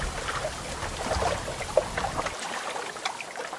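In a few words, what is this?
rain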